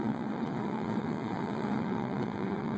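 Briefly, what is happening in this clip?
Fire engine's diesel engine running steadily, a constant hum under an even rushing noise.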